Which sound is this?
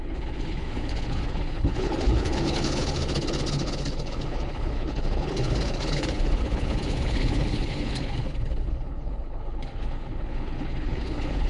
Sound effects > Other
The sound of an automatic car wash from inside the car recorded on my phone microphone the OnePlus 12R
automatic-car-wash, car